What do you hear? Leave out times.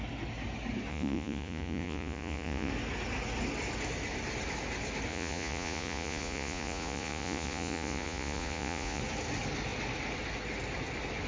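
TU2 narrow-gauge diesel locomotive's V12 diesel running steadily: a continuous engine rumble.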